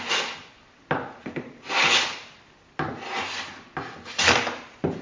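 Stanley No. 5 hand plane cutting across the grain of a wooden board, about six short strokes of roughly half a second each as the blade shaves the wood.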